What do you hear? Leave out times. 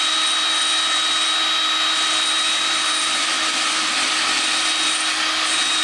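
Power drill spinning a 3D-printed plastic planetary gear bearing to break it in.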